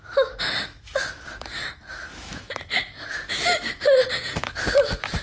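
A woman gasping and whimpering in fright after a fall, a string of short breathy sounds repeated several times.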